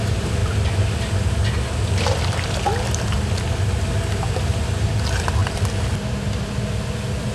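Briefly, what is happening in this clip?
Hot udon broth being ladled and poured through a cloth strainer, with a few short clinks of the metal ladle, over a steady low rumble from the kitchen range and its steaming pots.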